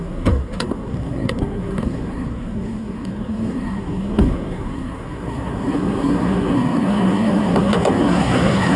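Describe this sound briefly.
Cadillac CTS engine idling steadily.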